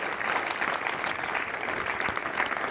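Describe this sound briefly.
Audience applauding, many hands clapping steadily.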